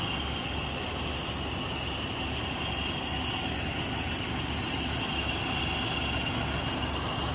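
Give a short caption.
An engine running steadily with a low, fast pulse, and a steady high-pitched tone above it.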